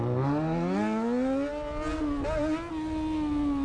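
Yamaha XJ6 inline-four motorcycle engine through its loud aftermarket exhaust, revving up hard under acceleration. The note climbs steadily for about two seconds, breaks briefly about two and a half seconds in, then holds and slowly sinks as the throttle eases.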